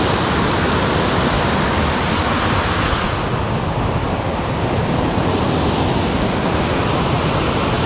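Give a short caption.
Steady roar of rushing water from a waterfall or creek cascade.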